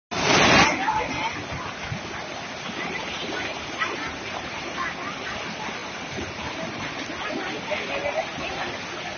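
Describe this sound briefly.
Steady rush of whitewater as a fast mountain river tumbles over and around boulders.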